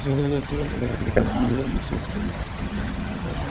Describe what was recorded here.
at an inn, shortly before dinner's to arrive. I love the choir pieces made by human voices talking to each other leisurely.